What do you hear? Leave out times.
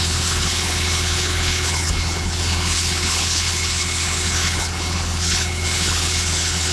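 Upholstery hot-water extractor running steadily: the vacuum motor drones with a constant whine while the wand hisses with spray and suction, the hiss swelling and fading with each stroke across a cloth car seat.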